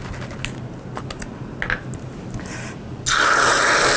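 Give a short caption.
Aerosol can of Reddi-wip whipped cream spraying.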